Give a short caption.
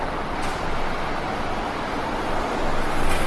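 Road traffic.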